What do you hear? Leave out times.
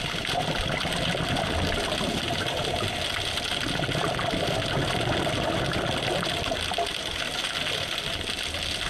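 Scuba diver breathing through a regulator, heard underwater.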